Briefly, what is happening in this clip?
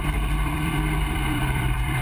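ATV engine running close to the microphone under changing throttle.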